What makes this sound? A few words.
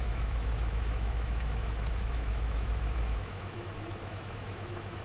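pencil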